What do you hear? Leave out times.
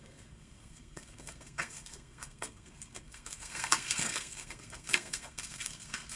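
Handling noise at a table: scattered light knocks and clicks.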